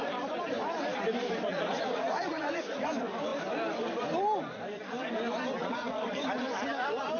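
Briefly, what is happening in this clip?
Many people talking at once, overlapping voices in a crowded room.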